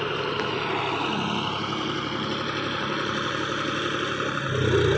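John Deere tractor's diesel engine running steadily while pulling a trailer loaded with soil through loose dirt, getting louder and deeper about four and a half seconds in.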